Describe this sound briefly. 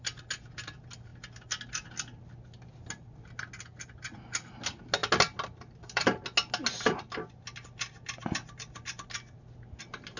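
Stainless-steel motorcycle exhaust header and its flange fittings being handled and wiggled into place by hand: irregular metallic clicks, taps and clinks in scattered clusters, over a faint steady low hum.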